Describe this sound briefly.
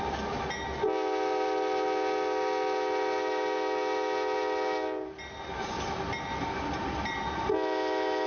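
CSX diesel locomotive's multi-tone air horn sounding the grade-crossing signal.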